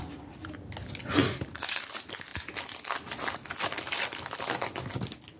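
Foil booster pack wrapper being torn open and crinkled, a dense crackly rustling that starts about half a second in and dies down near the end.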